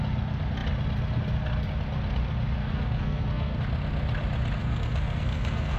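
Several vintage farm tractor engines idling together, a steady low engine sound with no break.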